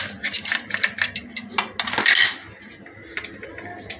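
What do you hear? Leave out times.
A blade cutting through onions by hand: irregular crisp slicing strokes and light clicks.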